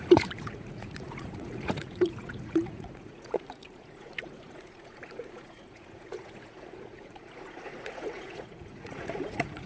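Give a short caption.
Small waves lapping at the lake shore.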